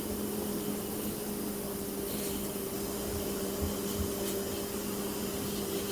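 Steady low machine hum in a room, with a few faint soft rustles of a fleece blanket being tucked and smoothed by hand.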